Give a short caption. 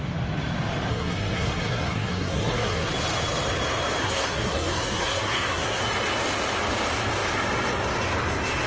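Embraer E175 regional jet's twin GE CF34-8E turbofans on departure: a loud jet roar with a high fan whine that slowly falls in pitch as the aircraft passes.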